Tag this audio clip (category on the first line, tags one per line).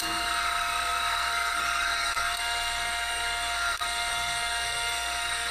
Sound effects > Objects / House appliances
fuji-instax-mini-9
take
shutter
camera
Blue-brand
servo
Blue-Snowball
picture
motor